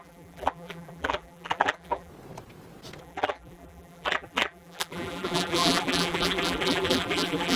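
Hand chisel cutting wood in short, separate sharp strokes. About four and a half seconds in, a drill press takes over, running steadily as its bit bores into the wood with a fast, even pulsing.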